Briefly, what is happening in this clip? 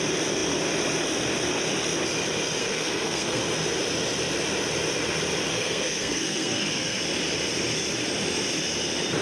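Tu-95MS bombers' Kuznetsov NK-12 turboprop engines running on the ground, a loud steady turbine whine and hiss over propeller noise.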